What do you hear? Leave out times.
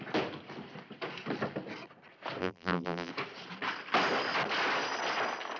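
Staged fistfight: a rapid, irregular run of punches, thuds and slams.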